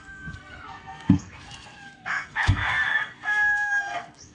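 A rooster crowing once, a call of about two seconds starting about two seconds in and ending on a held note. A sharp knock comes a second or so before it.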